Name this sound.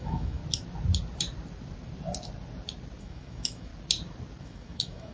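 soap carving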